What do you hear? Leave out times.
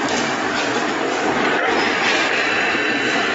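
Handheld butane gas torch burning with a faint steady hiss, with a few soft taps from the plastic pipe and fitting being handled and pushed together.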